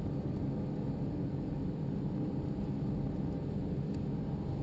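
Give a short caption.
Party fishing boat's engine running with a steady low rumble.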